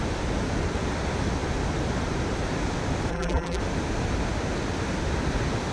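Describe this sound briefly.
Floodwater pouring through the open radial spillway gates of Tawa Dam and churning in the river below: a loud, steady rush with no breaks.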